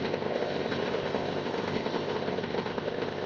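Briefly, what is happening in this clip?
McCulloch 440 two-stroke chainsaw running at high speed while cutting through a log.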